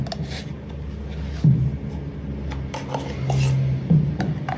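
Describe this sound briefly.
Hard plastic and metal parts of a Makita DHR243 rotary hammer's gear housing being handled and set down on a metal workbench.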